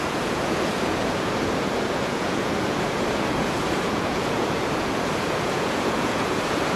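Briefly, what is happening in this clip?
Steady wash of ocean surf breaking on rocky shore, mixed with wind.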